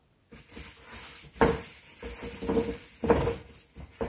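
Cardboard cat scratcher being shoved and flipped about by a cat, scraping and knocking on a wood floor, with several thumps, the loudest about one and a half seconds in. A faint steady high tone runs under it, starting and stopping suddenly with the commotion.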